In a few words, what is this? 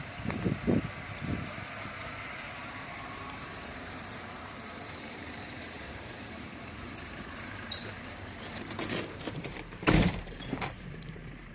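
car engine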